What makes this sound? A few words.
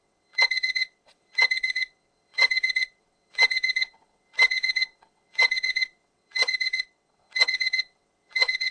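alarm clock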